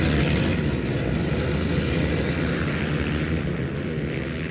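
A pack of racing quads (ATVs) accelerating hard off the start line, many engines running at full throttle together in one dense drone that is loudest at first.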